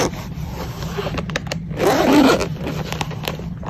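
Heavy-duty YKK zipper on a hard-shell fabric stash case being pulled open in uneven stretches, loudest about two seconds in.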